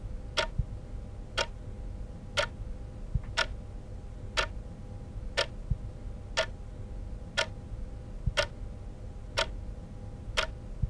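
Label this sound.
clock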